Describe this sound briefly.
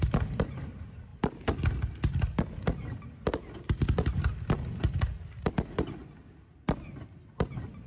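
Aerial fireworks shells bursting in rapid volleys of sharp bangs, with short lulls between salvos.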